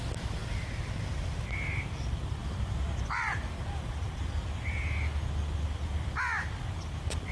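A bird calling outdoors: two loud calls about three seconds apart, each lasting a fraction of a second, with a few softer short calls in between, over a faint low rumble.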